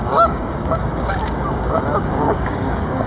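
A flock of Canada geese honking, with one loud honk just under half a second in and softer short calls scattered through the rest.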